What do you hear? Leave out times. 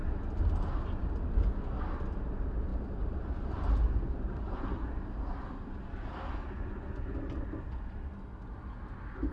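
Vehicle engine and road noise picked up inside the cab by a dashcam. The noise eases off as the vehicle slows from about 35 mph to a stop.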